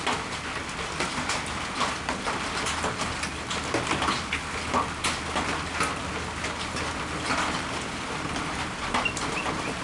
Blackland, Austin, TX, USA - Rain After the Eclipse 2
Recorded with a Pair of DPA4060s and a Marantz PMD661